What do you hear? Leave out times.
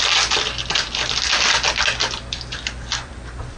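Clear plastic wrapping crinkling and tearing as it is pulled off a trading card box by hand.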